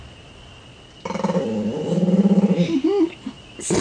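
Chihuahua growling: a steady, pulsing growl of about a second and a half starting a little over a second in, then a short rising-and-falling sound. The growl is an annoyed warning at being teased.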